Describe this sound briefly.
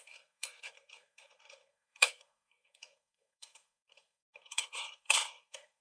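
Irregular small clicks, ticks and scrapes of thin copper winding wire being handled and threaded through the rollers and felt pad of a wire tensioner.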